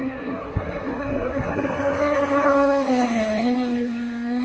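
Radio-controlled speedboat's 32cc two-stroke petrol engine running flat out across the water, its pitch rising at the start and holding high. About three and a half seconds in, the note sags briefly as the boat carves a turn, then climbs again.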